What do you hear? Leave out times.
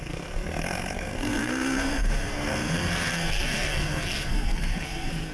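Motocross bike engine revving hard as it is ridden over the track, its pitch rising and falling again and again as the throttle is opened and closed.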